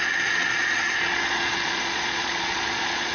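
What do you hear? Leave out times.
Handheld dryer blowing steadily over wet watercolor paint to dry it.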